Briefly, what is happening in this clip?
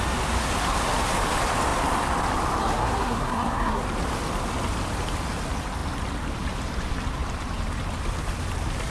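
Steady outdoor wind noise with low rumble on the microphone.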